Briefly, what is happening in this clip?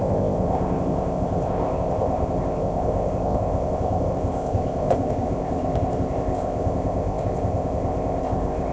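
Steady rumble of a British Rail Class 365 Networker Express electric multiple unit under way, heard inside the carriage: wheels on rail and running gear, deep and even, with a few faint ticks.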